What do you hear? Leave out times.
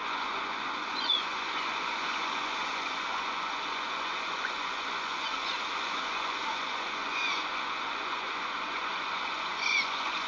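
Soundtrack of the AnTuTu benchmark's 3D coastline scene.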